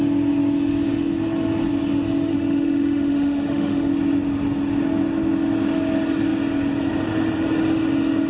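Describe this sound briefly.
Boeing 777-200's twin turbofan engines running at taxi power.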